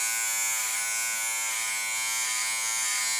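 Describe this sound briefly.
Small Wahl electric hair clipper running steadily, buzzing as it trims the hair at the nape, its tone wavering slightly now and then.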